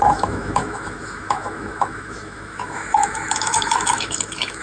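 Water draining from a white plastic brush-washing box into a small plastic jar: scattered drops and light plastic ticks, with a short trickling pour about three seconds in.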